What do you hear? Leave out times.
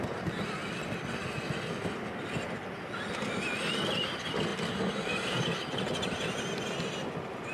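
Electric R/C monster trucks of the Tamiya Clod Buster type running on a dirt track, their motors whining and rising and falling in pitch as they are throttled. Sharp thumps come as the trucks hit and land off the ramps.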